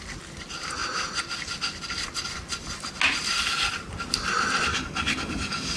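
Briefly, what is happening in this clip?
Single-edge razor blade scraping old gasket fibers off the aluminum sump mating surface of a Briggs & Stratton V-twin crankcase by hand: faint, uneven scratching.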